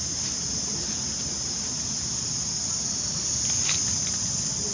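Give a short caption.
Steady high-pitched drone of an insect chorus that swells slightly a few times, over a low background rumble, with a few faint ticks.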